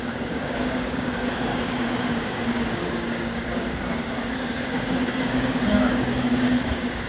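E531 series electric commuter train passing through a station without stopping: a steady rush of running noise with a low hum underneath.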